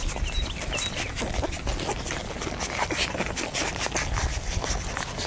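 Two-and-a-half-week-old whippet puppies nursing hard at their mother: a dense run of small wet suckling clicks and smacks, close to the microphone.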